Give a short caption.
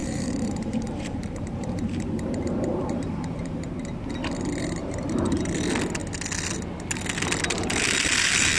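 Daiwa spinning reel clicking steadily while a hooked sturgeon is played on the rod.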